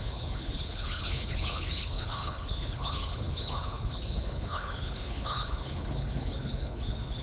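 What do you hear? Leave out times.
Wild birds calling in park woodland.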